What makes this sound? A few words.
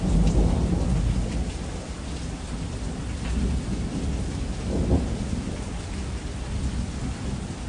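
thunderstorm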